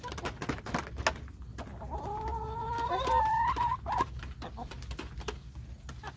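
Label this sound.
chickens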